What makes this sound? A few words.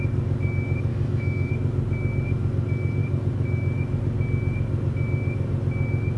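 engine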